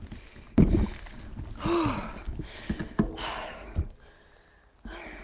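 A woman breathing hard in heavy gasping breaths, about three in a row, winded from pushing a loaded touring bicycle up a steep hill. A sharp knock a little under a second in.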